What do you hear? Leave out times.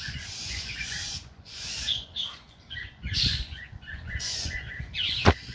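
Songbirds giving repeated, rough alarm calls.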